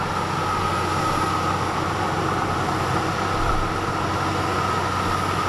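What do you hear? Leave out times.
LiuGong B160C crawler bulldozer working, its diesel engine running steadily under load while it pushes mud, with a continuous high-pitched whine over the engine drone.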